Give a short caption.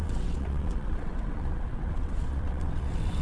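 GMC Sonoma pickup driving, its engine and tyres making a steady low rumble as heard inside the cab.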